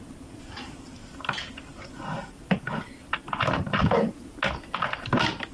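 Plastic wrestling action figures knocking and tapping against a hard shelf and each other, a run of irregular light clicks that starts about a second in and is busiest around the middle.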